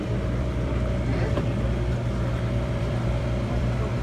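Steady low hum and hiss of running aquarium equipment in a fish store, with a faint steady tone over it.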